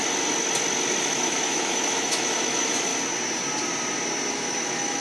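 CNC lathe running with its spindle turning a metal bar at reduced speed while the turning insert cuts along the outside diameter: a steady mechanical whir with a thin, constant high whine over it.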